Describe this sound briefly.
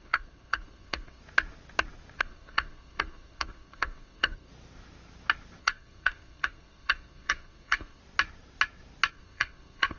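Wooden stake being pounded into the ground with the back of a hatchet.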